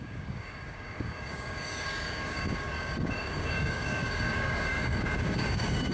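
Diesel freight locomotive approaching, its drone growing steadily louder, with a steady high-pitched whine over it.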